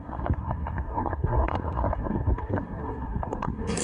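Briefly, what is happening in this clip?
River water heard through a camera microphone dunked beneath the surface: a muffled gurgling with a run of small clicks and knocks, all the high sound gone while it is under.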